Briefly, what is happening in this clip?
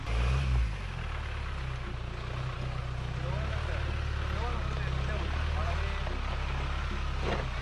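Mahindra Thar's diesel engine running at low speed as the jeep crawls over a rough dirt and rock trail.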